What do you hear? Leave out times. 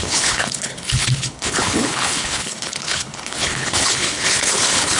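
Plastic packaging crinkling and rustling as it is handled.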